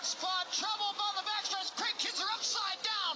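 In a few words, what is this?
commentator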